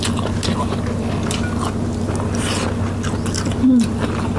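Close-up eating sounds: chewing with scattered wet mouth clicks as food is eaten by hand, and a short voiced 'mm' a little under four seconds in.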